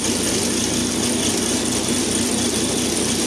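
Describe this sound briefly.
Heavy diesel excavator engine running steadily at a constant pitch, with no change in speed.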